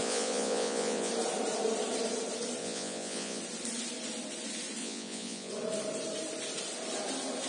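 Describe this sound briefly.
Hand-held whiteboard eraser rubbing back and forth across a whiteboard, wiping off marker writing.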